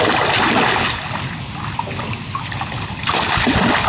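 Water splashing as a large fish is grabbed by hand in a shallow river, with a burst of heavy splashes about three seconds in.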